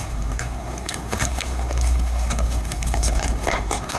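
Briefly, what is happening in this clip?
Thin kami origami paper crinkling and crackling in short, scattered clicks as fingertips pinch and curl its raw edge into shape.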